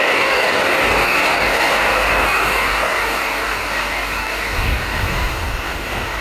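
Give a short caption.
KiHa 183 series 'Crystal Express' diesel multiple unit approaching and passing.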